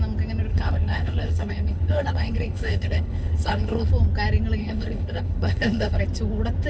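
A woman talking over the steady low rumble of a moving car, heard from inside the cabin.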